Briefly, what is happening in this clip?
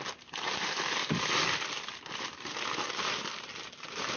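Foil wrapper of a Kinder Surprise Maxi chocolate egg crinkling as hands pull it open.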